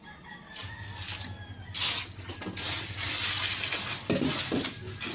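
Water poured from a plastic dipper, splashing into a pool of water in a heap of cement, sand and gravel mix, from about two seconds in.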